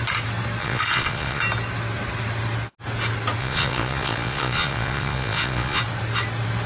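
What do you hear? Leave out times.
Kitchenware clinking and knocking.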